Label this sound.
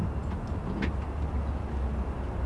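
electric drill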